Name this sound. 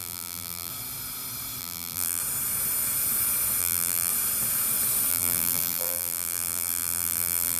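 angle grinder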